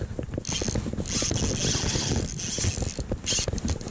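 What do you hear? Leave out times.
Spinning reel's drag clicking rapidly and without a break as a hooked salmon pulls line off the spool. It is close to the microphone, over a loud low rumble of wind and handling.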